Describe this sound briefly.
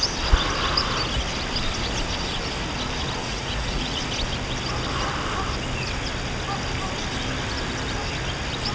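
Mallards quacking softly.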